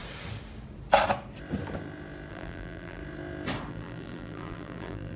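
An old battery charger's toggle switch clicks, with a second sharp click about half a second in, then the charger hums steadily as it powers the electrolysis bath that strips rust from the cleaver.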